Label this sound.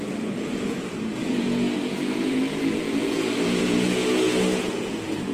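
motor vehicle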